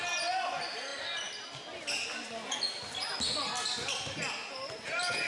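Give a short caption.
Basketball dribbled on a hardwood gym floor amid steady crowd chatter, echoing in a large gym.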